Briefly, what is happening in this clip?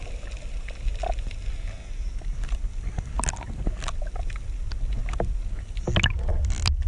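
Water noise picked up by an action camera in its waterproof housing while snorkelling.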